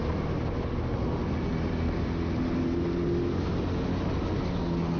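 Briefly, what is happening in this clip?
Go-kart engine heard from on board, running hard and rising and falling in pitch as the kart accelerates down the straights and slows for the corners.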